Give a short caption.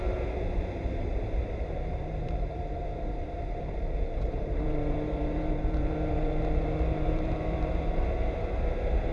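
Mazda Miata race car's four-cylinder engine at speed, heard from inside the cabin.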